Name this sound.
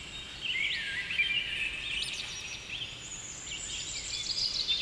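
birds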